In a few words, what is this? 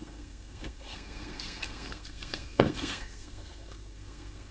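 glue bottle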